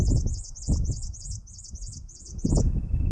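Carbon sierra-finch (yal carbonero) singing in display flight: a fast run of high, wavering notes, about four a second, that stops suddenly about two and a half seconds in. Wind buffets the microphone throughout.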